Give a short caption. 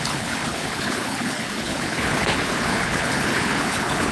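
Steady rain falling, an even hiss.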